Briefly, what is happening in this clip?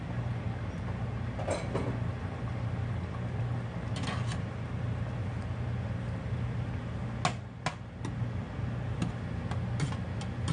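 Metal spoon knocking and scraping against a stainless-steel pot while stirring a stew.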